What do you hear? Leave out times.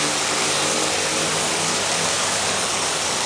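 Arching fountain jets splashing into a pool, a steady rush of water.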